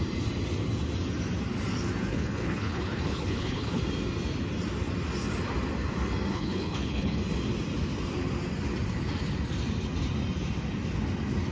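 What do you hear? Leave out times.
A train rolling past.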